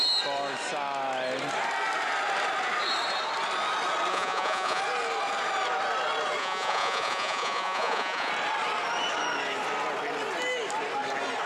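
Spectators in a large arena yelling and cheering, many voices shouting over one another, with one long falling shout about half a second in.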